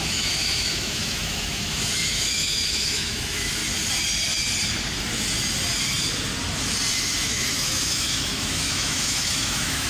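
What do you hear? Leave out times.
CNC laser cutting machine cutting through sheet metal.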